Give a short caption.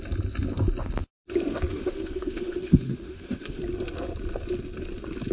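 Muffled rushing water noise heard through an underwater camera, with scattered sharp clicks.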